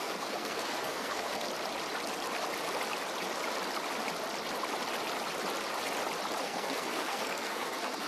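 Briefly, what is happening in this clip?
Steady rushing of river water, an even hiss that holds without a break.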